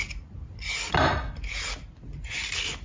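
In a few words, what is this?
vegetable peeler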